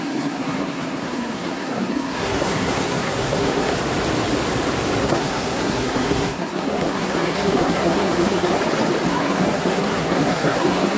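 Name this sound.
stream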